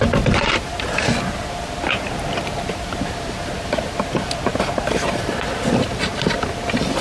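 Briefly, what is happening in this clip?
Hard plastic parts of a Masters of the Universe Origins Stridor toy clicking, rattling and scraping as it is handled and its head is pulled off.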